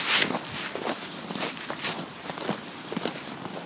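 Footsteps of a person walking on snow, a series of short irregular crunches, with a loud rustle right at the start.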